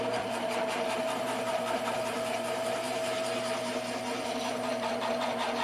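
Speedway Series 9-speed, 1 HP drill press running steadily, its motor and drive humming, while a twist drill bit cuts a hole into a brass ring, with a rough scratchy cutting noise throughout.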